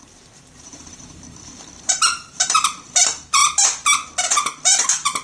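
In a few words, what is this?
squeaky toy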